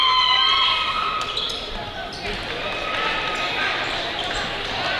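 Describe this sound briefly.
Basketball game sound in a large gym hall: a steady murmur of crowd voices, a basketball bouncing and scattered short knocks.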